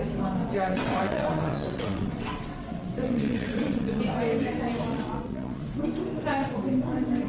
cologne, aachenerstrasse, cafe schmitz - soup and cheese cake
dinner time at metzgerei schmitz, goulash soup and cheese cake
2 March